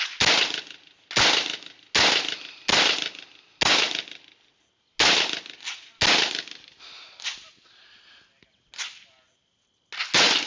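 Semi-automatic AR-style rifle firing single, evenly paced shots about a second apart, each sharp and loud with a short ring-out. After a pause of about four seconds, two more quick shots come near the end.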